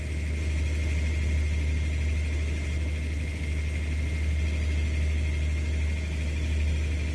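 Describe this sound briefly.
Steady low diesel hum of a stationary passenger train idling at the platform, with a faint steady high whine above it.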